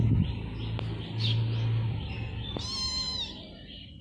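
A young kitten gives one short, high-pitched mew about three seconds in, over faint bird chirps, after a low rumble and a sharp click in the first second.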